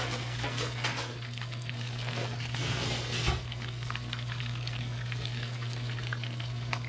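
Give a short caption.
Hot oil crackling and sizzling as breaded chicken croquettes deep-fry in a saucepan.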